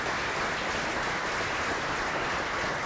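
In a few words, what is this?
applause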